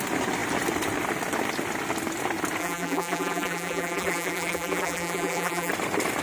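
A pot of rice boiling on a camping stove, a steady bubbling crackle, with rain pattering on the tent.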